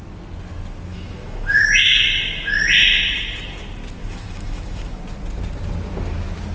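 Two loud, harsh bird calls about a second apart, each starting with a quick upward sweep, over a steady low hum.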